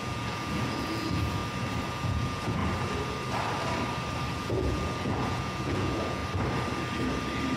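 A quiet pause in a large room, with scattered soft thumps and shuffling sounds and a faint steady tone.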